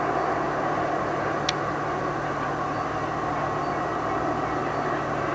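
Distant diesel-electric locomotive engine, KU-DE005 (DE36505), running with a steady drone as it comes through the station about a kilometre off, still out of sight. A single short click about one and a half seconds in.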